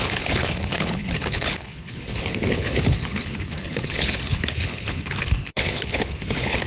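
Dry leaf litter rustling and crackling in dense, irregular crunches, with a brief break about five and a half seconds in.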